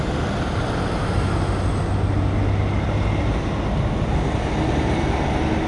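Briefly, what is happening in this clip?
Steady road traffic noise from vehicles passing on a highway, with a low rumble that swells several times as vehicles go by.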